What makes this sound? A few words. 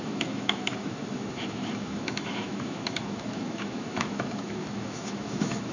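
computer keyboard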